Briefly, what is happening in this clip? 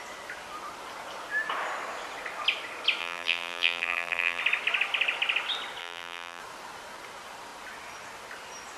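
A songbird singing in loud phrases.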